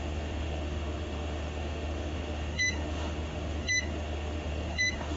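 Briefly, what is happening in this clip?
Epson XP-8500 printer's control panel beeping at each key press as a Wi-Fi password is typed in: about sixteen short, high beeps at irregular intervals.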